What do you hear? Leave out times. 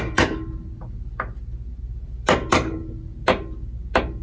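Hammer tapping a nail set against the metal case of a Telechron clock motor rotor, punching a guide dimple for a drill bit. Sharp taps in uneven groups, each with a short ring, ending in a quicker run of harder taps.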